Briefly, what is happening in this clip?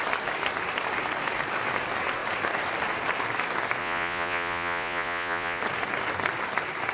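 Concert audience applauding.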